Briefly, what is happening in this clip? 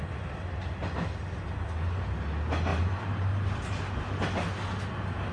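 Inside a KiHa 126 series diesel railcar under way: the steady drone of the diesel engine and wheels.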